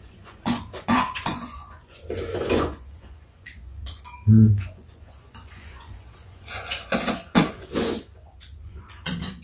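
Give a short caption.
Metal spoons and chopsticks clinking and scraping against ceramic bowls during a meal, in irregular clinks, with a few short low thuds.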